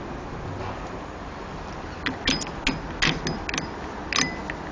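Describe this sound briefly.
Hand-crank mechanism of an 1890 Singer 12K sewing machine clacking as the crank is turned: first a few sharp, irregular clacks.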